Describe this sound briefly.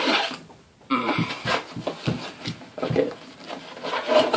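A cardboard mailer box being worked open by hand.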